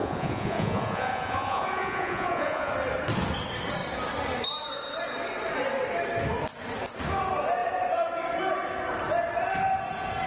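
Basketball game in a gym: a ball bouncing on the hardwood floor, sneakers squeaking, and voices from players and spectators, all echoing in the large hall.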